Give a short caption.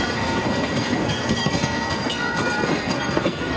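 Diesel locomotive and passenger train approaching and rolling slowly past at close range.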